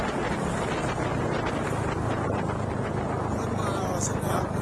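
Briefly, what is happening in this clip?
A motorcycle engine running steadily under way, with wind noise on the microphone.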